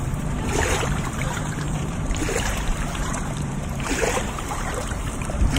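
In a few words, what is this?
waves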